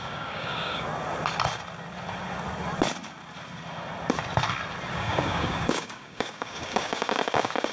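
Aerial fireworks shells bursting overhead: single sharp bangs every second or so, then a quick run of crackling pops about three quarters of the way through.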